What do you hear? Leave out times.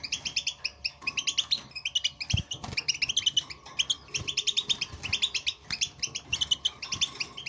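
European goldfinch chatter: a dense run of rapid, high twittering calls with only short breaks, the contact twitter goldfinches use to call to each other, which sets caged goldfinches singing.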